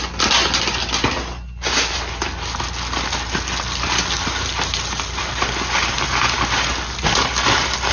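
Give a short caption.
Dry chatpate ingredients (crushed instant noodles, peanuts and puffed rice) being crumbled and dropped by hand into a plastic mixing bowl.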